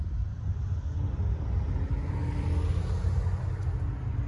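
Jeep SUV driving past close by, its tyre and engine noise swelling to a peak about three seconds in, over a steady low rumble.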